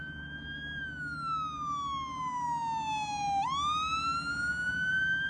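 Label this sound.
siren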